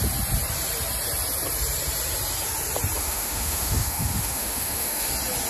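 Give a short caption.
Rebuilt Bulleid West Country class steam locomotive 34028 Eddystone standing in steam, with a steady hiss of escaping steam throughout. Wind buffets the microphone.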